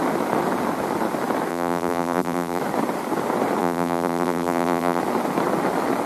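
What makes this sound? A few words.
rain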